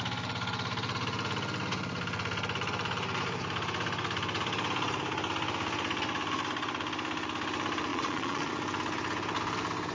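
Two-wheel walking tractor's engine running steadily in a flooded paddy, with a fast, even chugging beat.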